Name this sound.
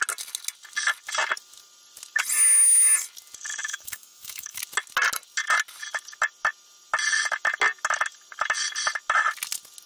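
metal lathe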